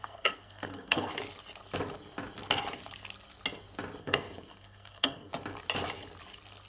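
A metal ladle stirring a brothy bamboo-shoot soup in a metal pot, with irregular clinks and scrapes of the ladle against the pot.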